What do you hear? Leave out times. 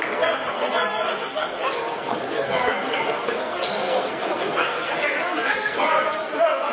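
Indistinct voices of players and spectators echoing in a gymnasium, with a basketball bouncing on the hardwood floor now and then as sharp knocks.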